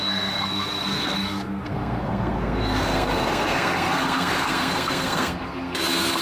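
Cordless drill boring 3/8-inch holes through the Jeep's sheet-metal body: a steady motor whine that stops briefly about one and a half seconds in, then resumes with rougher cutting noise and gets louder near the end.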